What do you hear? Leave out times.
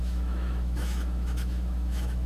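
Felt-tip Sharpie marker writing on paper: a run of short strokes as an equation term is written out, over a steady low electrical hum.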